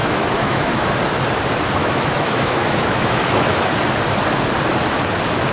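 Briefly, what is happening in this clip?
Waterfall rushing, a steady unbroken hiss of falling water.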